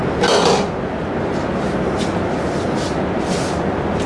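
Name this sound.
marker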